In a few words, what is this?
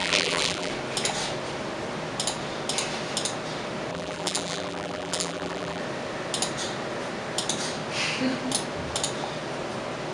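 computer clicks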